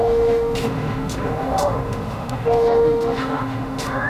Bielawa, Polen - village bells, voices
Sunday afternoon, Bielawa village bells, pedestrians, children, voices
(Sony PCM D50)